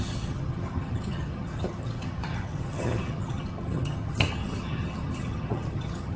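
Close-miked eating sounds: slurping broth from a bowl and wet chewing and smacking, with scattered small clicks and one sharper click about four and a half seconds in, over a steady low hum.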